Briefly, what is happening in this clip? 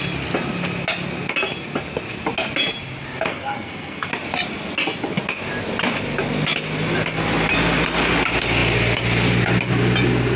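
A butcher's large curved knife knocking and tapping on a wooden stump chopping block as beef is sliced and cut, in many quick, irregular strikes, over a steady low hum.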